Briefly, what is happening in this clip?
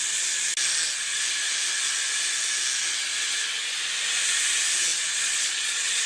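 Electric angle grinder with a sanding disc sanding carved wood: a hissing abrasive scour over a high motor whine that sags under load.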